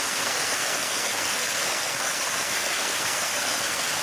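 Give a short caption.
Mountain stream running: a steady, loud rush of water spilling over rocks and down a small concrete chute.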